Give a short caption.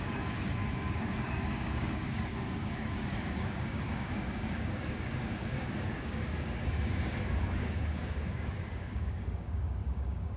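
Running noise of a moving passenger train.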